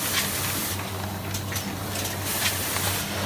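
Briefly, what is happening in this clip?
Doypack liquid filling and capping machine running.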